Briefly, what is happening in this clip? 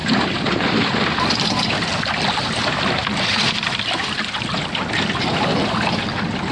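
Water rushing and splashing along the hull of a small plywood skiff under way in choppy water, with wind buffeting the microphone.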